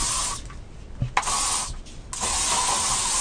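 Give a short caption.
Aerosol spray can hissing in separate bursts.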